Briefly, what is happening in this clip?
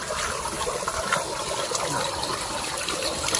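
Shallow creek water trickling and splashing.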